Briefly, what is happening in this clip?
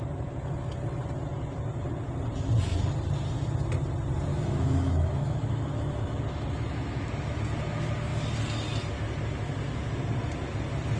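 Heavy mining equipment's diesel engine running steadily at close range, a continuous deep drone. A few brief hissing rushes rise over it.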